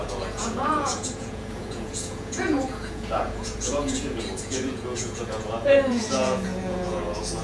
recorded in the back room of the hospital buffet, near a row of refrigerators, radio playing, shop assistant greats customers, owner places order for beverages.